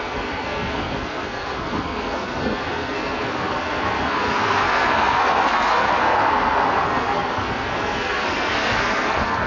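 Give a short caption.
Wind buffeting the microphone of a bicycle-mounted action camera, over tyre and road noise from riding on asphalt.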